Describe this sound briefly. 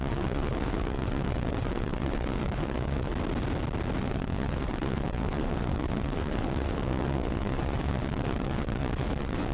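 Go-kart engine running hard at close range, heard from on board while the kart laps. The sound is loud and even throughout, with no breaks.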